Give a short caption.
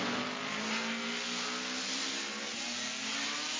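A stream of classic racing motorcycles passing one after another with open exhausts, engines revving up and dropping back through a bend, each pitch rising and falling as it goes by.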